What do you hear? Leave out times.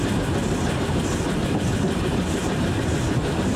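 Narrow-gauge steam train running along the track, a loud steady running noise with wheel clatter.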